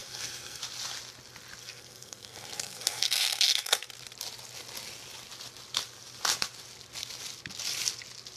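Packaging of a pair of batting gloves being torn and crinkled open by hand: uneven rustling that swells about a third of the way in and again near the end, with a few sharp clicks and snaps in between.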